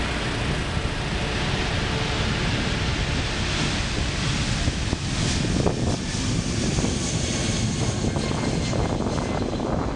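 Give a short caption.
Jet engines of an Airbus A300 freighter at takeoff power during its takeoff roll and lift-off: a continuous rushing roar that grows louder and brighter as the aircraft nears.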